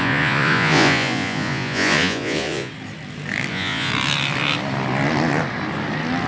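Motocross dirt bike engines revving, rising and falling in pitch as the bikes race round the dirt track. There is a short dip in the sound about two and a half seconds in.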